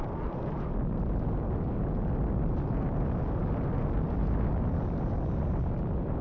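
Wind buffeting the camera's microphone over the steady rumble of an electric scooter riding over rough off-road ground.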